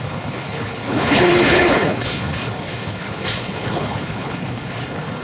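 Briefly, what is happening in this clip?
FB1000 semi-automatic assembly machine running: a steady hum.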